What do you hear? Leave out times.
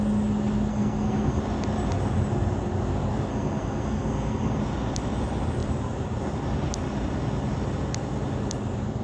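A semi-truck's engine and road noise in a steady drone from the cab.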